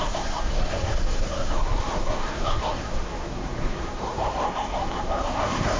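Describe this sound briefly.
A large flock of geese honking, many short calls overlapping continuously.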